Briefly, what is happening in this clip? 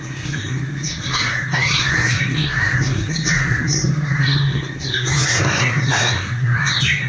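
A busy mix of bird calls.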